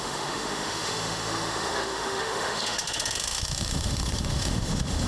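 An engine running steadily at low speed, then growing much louder and rougher about three seconds in, as if the throttle is opened.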